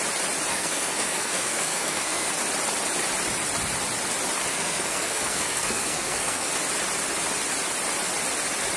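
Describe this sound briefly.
Heavy tropical rain pouring steadily onto standing floodwater and leafy trees: an even, unbroken hiss.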